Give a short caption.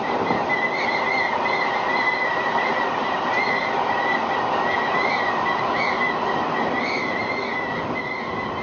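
Tobu 30000 series electric train running at speed, heard from the cab end.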